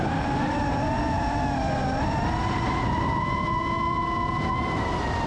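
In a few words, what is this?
drone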